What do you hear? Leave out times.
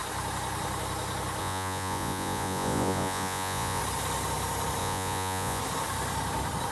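1998 Mack CH613 tractor's diesel engine idling steadily.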